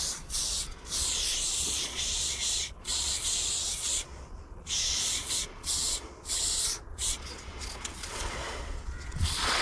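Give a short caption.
Aerosol spray-paint can hissing in bursts as paint is sprayed onto a wall.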